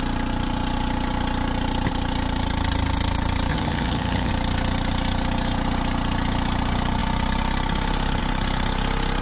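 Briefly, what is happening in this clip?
Allis-Chalmers HD5 bulldozer's two-cylinder, two-stroke Detroit Diesel 2-71 running steadily as the dozer works, with the distinctive Detroit two-stroke sound.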